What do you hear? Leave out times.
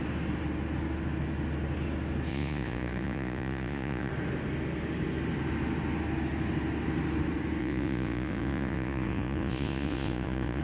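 The diesel generator set of a passenger train's generator car running with a steady drone.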